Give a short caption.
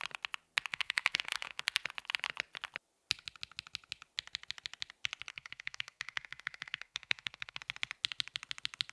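Fast typing on a custom mechanical keyboard (Akko ACR Pro with a polycarbonate plate, KTT Halu Halo switches lubed with 205g0, Durock V2 stabilizers): a dense run of quick key clacks, the "creamy pops" of lubed switches, with a few brief pauses.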